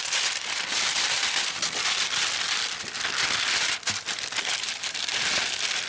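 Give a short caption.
Large sheet of 6 mil polyethylene vapor barrier crinkling and rustling as it is draped and handled.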